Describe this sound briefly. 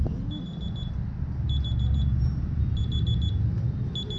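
Smartphone alarm going off.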